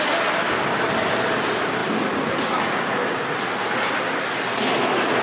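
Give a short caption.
Ice hockey game in an echoing indoor rink: spectators' voices and shouts over steady arena noise, with sharp knocks from play against the boards.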